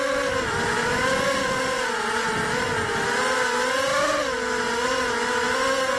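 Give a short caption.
Small multirotor drone's electric motors and propellers buzzing, the pitch rising and falling continually as the throttle changes.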